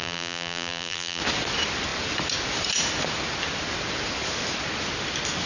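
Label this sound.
gear handling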